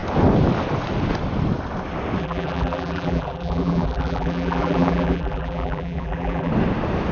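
Wind buffeting the microphone in uneven gusts over the steady wash of ocean surf. The strongest gust comes about half a second in.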